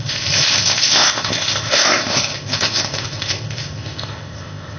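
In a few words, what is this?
card pack wrapper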